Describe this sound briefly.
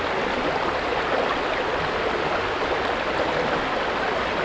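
Steady rushing of river water, an even unbroken wash of flowing water.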